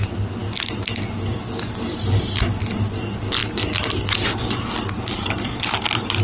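Foil Maggi masala tastemaker sachet crinkling in the fingers as it is torn open, in scattered short crackles.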